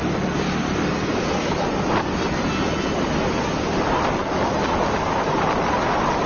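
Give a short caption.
Wind rushing over the microphone of a moving motorbike, with the engine running steadily underneath at a constant cruising speed.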